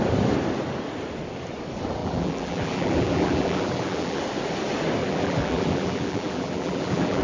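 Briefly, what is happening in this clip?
Ocean surf: waves washing in.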